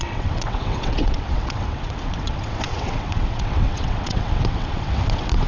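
Campfire crackling, with scattered sharp pops over a low rumble, and a short falling squeak right at the start.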